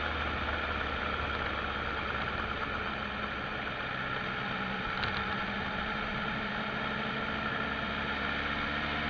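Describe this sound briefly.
Motorcycle engine under way.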